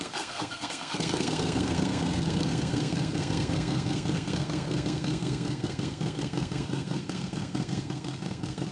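Harley-Davidson Breakout's V-twin, fitted with a 120R race motor and Vance & Hines exhaust, starting up: it turns over briefly, catches about a second in, then runs loud and steady.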